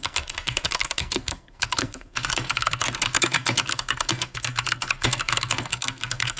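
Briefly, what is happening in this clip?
Fast typing on several 60% mechanical keyboards in turn: a dense, steady clatter of keystrokes.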